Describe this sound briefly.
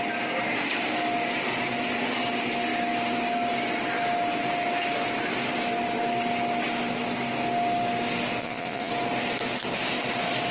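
Wire shopping cart rolling and rattling over a store floor.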